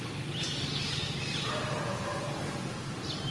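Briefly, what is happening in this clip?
Outdoor ambience: a steady low background hum.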